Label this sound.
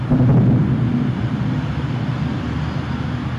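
boom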